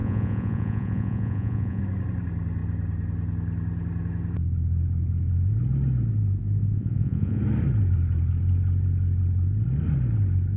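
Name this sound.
car engine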